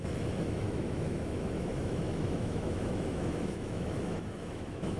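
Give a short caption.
Boeing 737 jet engines running steadily on the ground: a dense rumble with a faint high whine. The level dips briefly several times.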